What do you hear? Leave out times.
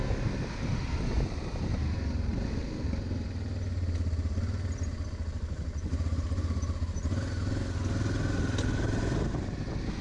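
Honda Transalp 600's V-twin engine heard from the bike as it rides.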